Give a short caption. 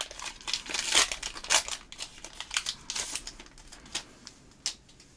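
Foil wrapper of a Pokémon card booster pack crinkling and tearing as it is ripped open.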